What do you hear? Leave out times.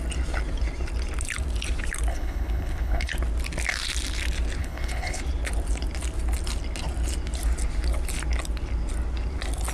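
Close-miked biting and chewing of cheesy bread.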